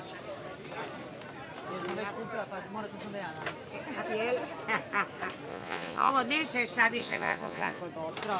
Market Dolac, Zagreb: La joie de vivre
voices from vicinity, socialization thanks to fruits&vegetables
City of Zagreb, Croatia, 24 July 2010